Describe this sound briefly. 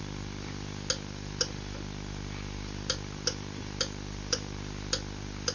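Plastic thermostat dial being turned by hand, clicking through its detents.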